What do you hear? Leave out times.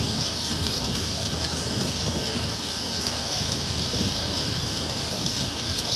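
Motorboat engine running steadily, with water rushing and splashing along the hull.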